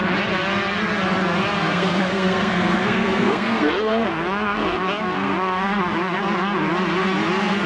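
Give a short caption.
Several two-stroke motocross bikes racing together, their engines revving up and down over and across one another without a break.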